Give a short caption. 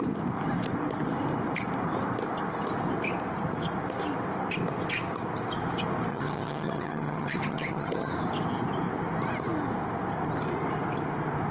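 Tennis balls being struck by rackets and bouncing on a hard court: scattered sharp pops and knocks at an irregular pace over a steady background hum.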